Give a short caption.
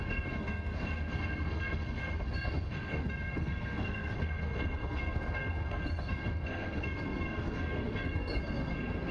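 Freight train cars, tank cars and covered hoppers, rolling past: a steady rumble of steel wheels on the rails, with steady high-pitched ringing tones over it.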